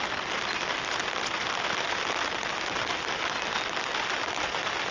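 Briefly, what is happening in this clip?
Rain falling steadily on a camping tarp.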